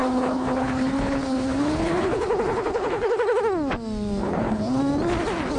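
Quadcopter's electric motors and propellers whining as heard from its onboard camera. A steady hum climbs in pitch with a rapid warble about two seconds in, drops sharply with a click around four seconds, wavers up again, and drops sharply near the end.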